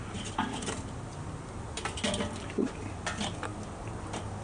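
Metal grill tongs clinking and knocking against hot charcoal briquettes and the steel charcoal baskets in a kettle grill as the coals are pushed into place: a handful of scattered clinks.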